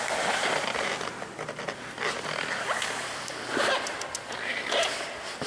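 Irregular rustling and scraping handling noise, with a few faint clicks, as the camera is moved about close to the bicycle.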